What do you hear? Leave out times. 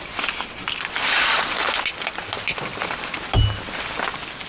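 Knocks and rustling as a plastic lid is lifted off a glass candle holder and set down.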